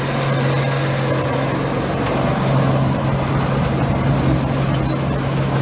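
Two-shaft industrial shredder running: a steady low machine hum under a constant grinding noise as its toothed rotors tear up chunks of scrap.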